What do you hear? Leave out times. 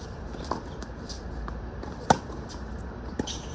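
Tennis ball hit back and forth in a rally.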